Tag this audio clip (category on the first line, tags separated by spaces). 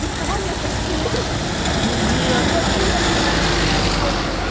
Soundscapes > Urban
bus transportation vehicle